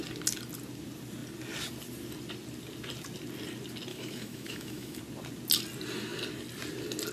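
A person chewing a mouthful of soft white rice and baked salmon close to the microphone, with faint wet mouth sounds and a few light clicks over a low steady hum; the sharpest click comes a little past the middle.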